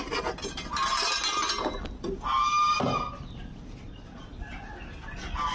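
Poultry calling in a few short pitched calls, over clattering knocks and clinks of bamboo poles and debris being poked and shifted with a stick.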